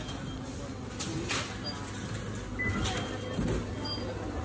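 Supermarket background noise: a steady hum with a sharp clack about one and a half seconds in and a few lighter knocks and clatters later on.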